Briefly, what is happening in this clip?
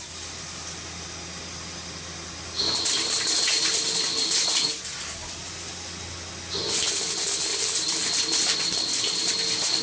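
CNC lathe turning a metal bar.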